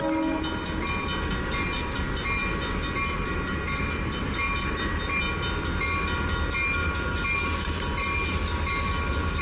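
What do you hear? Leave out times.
A train rolls past close by at a gated grade crossing.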